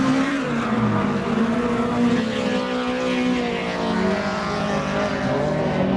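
Several race-car engines held at high revs as the cars lap an ice track. Their overlapping pitches rise and fall slightly as they go round.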